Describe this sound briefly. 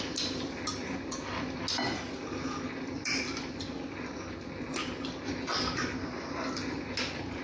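Eating sounds of fufu and banga soup eaten by hand: irregular wet clicks and smacks of chewing and of fingers working the fufu and dipping into the soup, over a steady low hum.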